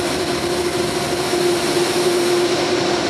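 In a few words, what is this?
train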